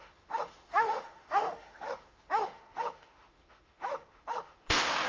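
Hog dogs barking repeatedly at a bayed hog, about two barks a second: the sign that the dogs have found the hog and are holding it. About four and a half seconds in, a single loud gunshot cuts in and rings out in a long fading echo.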